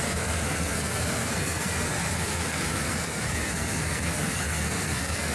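Steady hiss of rain falling on the river and the bankside vegetation.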